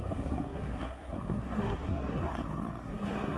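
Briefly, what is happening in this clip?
SAB Goblin 770 electric RC helicopter in flight: a whine from its motor and rotor blades that keeps changing pitch as it manoeuvres.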